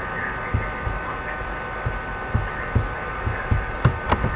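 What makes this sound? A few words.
keyboard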